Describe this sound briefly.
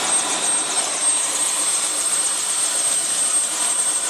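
Light turbine helicopter with a two-bladed main rotor running on the ground, rotor turning: a steady high turbine whine over the constant rush of the rotor.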